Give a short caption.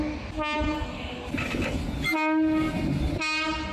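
Two-tone horns of Class 313 electric multiple units, sounded over and over in short blasts that alternate between a higher and a lower note. Between some of the blasts a train can be heard rumbling over the rails as it moves off.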